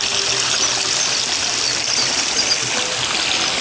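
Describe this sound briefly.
Steady rushing of water flowing in a small stream or irrigation channel.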